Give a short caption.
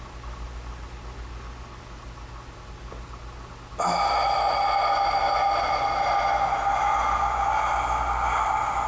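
A man taking slow, deep, audible breaths as a breathing exercise.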